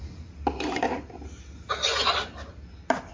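Hard plastic toy groceries being handled and rummaged in a plastic toy shopping basket: three short scraping rustles and a single sharp knock about two and a half seconds in.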